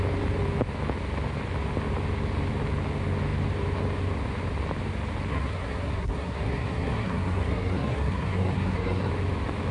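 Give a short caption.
Low, held droning chords of an early-1930s film score over heavy hiss and rumble from an old soundtrack.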